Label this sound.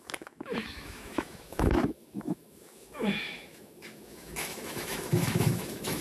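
plastic bag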